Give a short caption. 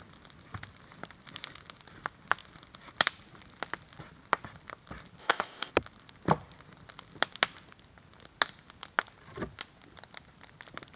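Irregular crunching and knocking as boots move in snow and logs and wooden stakes are handled and set against one another, with a few heavier wooden knocks scattered through.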